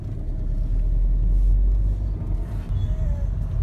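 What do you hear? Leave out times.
Steady low engine and road rumble heard from inside a moving car.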